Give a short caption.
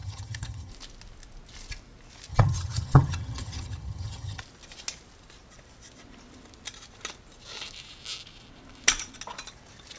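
Pliers working the tabs of a 1930s Wyandotte pressed-steel toy truck cab: irregular small metal clicks and scrapes.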